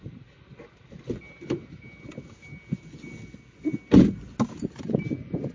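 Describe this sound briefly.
John Deere S680 combine harvester running while harvesting corn, with a tractor and grain cart working alongside.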